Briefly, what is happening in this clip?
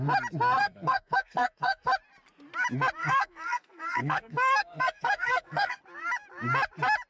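Hand-blown goose call working a flock: a fast, loud run of clucks and honks in quick bursts, with short pauses between strings of notes.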